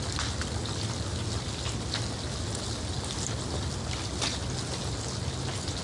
Kozákov the Czech Republic - Melting of icicle decoration under the noon sun.
My first recording this year. The icicles covering the wall of the Kozakov quarry are slowly melting under the power of noon sun, they brake and fall down.
Radostná pod Kozákovem, Czech Republic, 1 January 2013, 12:05